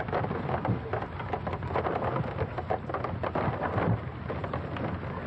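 Dense crackling and crunching of dry sand and grit on a dirt road as oxen walk past, made of many small irregular clicks.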